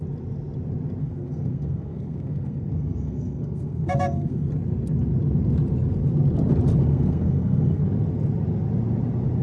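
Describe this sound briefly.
Engine and road noise of a moving car, heard inside its cabin: a steady low hum.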